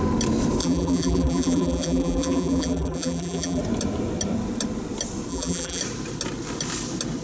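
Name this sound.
turn signal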